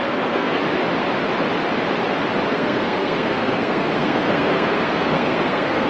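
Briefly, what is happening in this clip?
Ocean surf on a beach: a steady, continuous wash of breaking waves with no single wave standing out.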